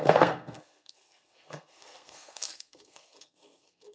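Steel chain rattling as it is handled on a workbench, loudest in the first second, followed by scattered light clicks and rustling.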